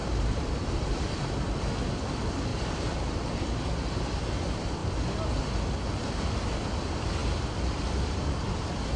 berlin, karolinenstraße: wehr - the city, the country & me: weir
the city, the country & me: march 19, 2011
Berlin, Germany, March 2011